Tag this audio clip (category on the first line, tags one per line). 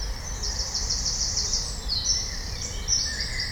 Soundscapes > Nature
field-recording
meadow
phenological-recording
soundscape
raspberry-pi
alice-holt-forest
natural-soundscape
nature